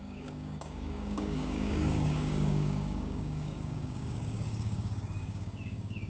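Small motorcycles passing on the road. One engine grows louder to a peak about one and a half to two and a half seconds in and eases off, while another bike keeps running as it comes closer near the end.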